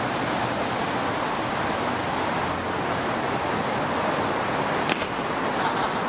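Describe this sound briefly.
Steady outdoor street traffic noise, an even rushing hiss.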